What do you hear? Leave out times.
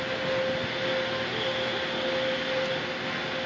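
Steady, even roar of a power plant with a constant hum running through it.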